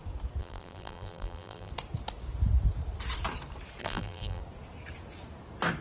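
Hands working raw ground meat into a burger patty: small soft handling sounds and clicks, with one sharp knock about five and a half seconds in as the patty goes onto the plate or a hand meets the board.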